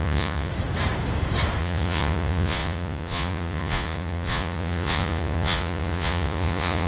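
Norfolk Southern intermodal freight train rolling past, its trailer-carrying flatcars' wheels clicking over the track about every half second above a steady low rumble.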